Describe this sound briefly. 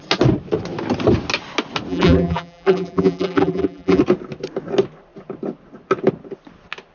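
Handling noises: a run of irregular knocks, clicks and rustles as things are moved about, a cardboard box among them, and a cable is plugged into a dashboard outlet.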